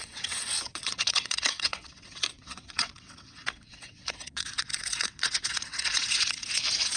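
Packaging of an L.O.L. Surprise toy capsule being opened by hand: sharp clicks and crackles of paper and clear plastic shell, then a small wrapper crinkling continuously from about five and a half seconds in.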